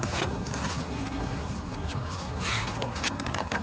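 Scattered soft rustles and clicks of a paper picture book being handled and shifted, a few near the start and a quick cluster near the end, over a faint steady background.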